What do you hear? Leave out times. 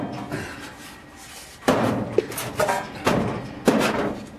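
Heavy steel girder being slid into an opening in a stone wall.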